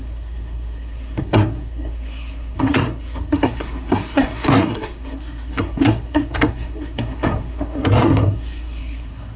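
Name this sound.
fridge drawer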